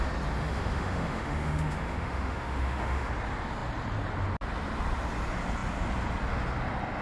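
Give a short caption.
Street traffic with double-decker bus engines running as buses pull away and pass.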